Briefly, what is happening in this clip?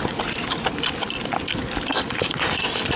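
Eating sounds: a mutton leg piece torn apart by hand and chewed, with the metal rings and bracelets on the eater's hands clinking against a steel plate in scattered clicks.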